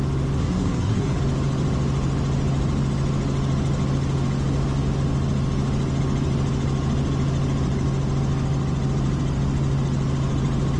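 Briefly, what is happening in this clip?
Helicopter in flight heard from on board: a loud, steady drone of engine and rotors with a strong low hum that holds unchanged throughout.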